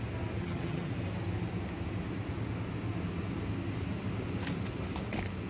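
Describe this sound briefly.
Steady low hum of a supermarket's refrigerated meat display and store ambience.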